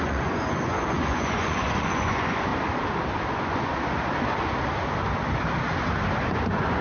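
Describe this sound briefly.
Steady road-traffic noise from cars passing on a wide multi-lane city road.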